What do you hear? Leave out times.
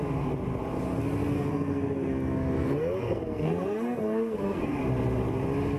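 Snowmobile engine running under way, its pitch rising and falling again and again as the throttle is opened and let off.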